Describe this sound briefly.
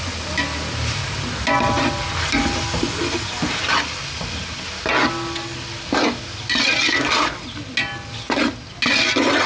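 Metal spatula stirring and scraping chopped tomatoes and onions frying in oil in a metal pot: irregular scrapes and knocks against the pot over a steady sizzle.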